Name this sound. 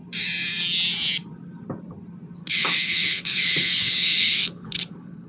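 cicada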